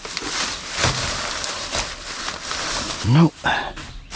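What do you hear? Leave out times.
Plastic rubbish bags rustling and crinkling as gloved hands lift them and pull them open, in irregular bursts, with a few brief murmured voice sounds.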